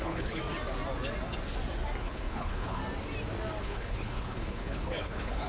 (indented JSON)
{
  "title": "Sao Paulo, Praca da Liberdade near subway entrance",
  "latitude": "-23.56",
  "longitude": "-46.64",
  "altitude": "775",
  "timezone": "Europe/Berlin"
}